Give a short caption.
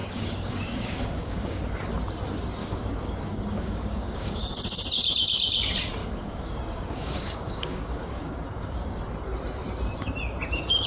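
Outdoor ambience of birds chirping and calling.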